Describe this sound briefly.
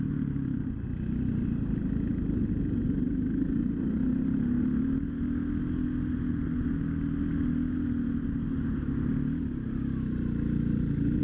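Off-road dirt bike engine running as the bike is ridden along a dirt trail.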